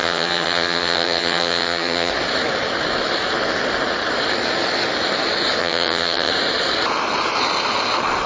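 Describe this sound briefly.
Handheld gas blowtorch on a canister, running with a loud, steady rushing hiss as its flame is held against a laptop's plastic case.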